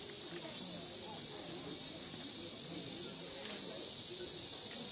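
Loud, steady high-pitched chorus of summer cicadas, with faint voices murmuring beneath.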